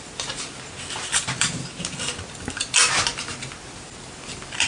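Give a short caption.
Aluminium foil crinkling and crackling as it is folded and pressed by hand, in many irregular sharp crackles.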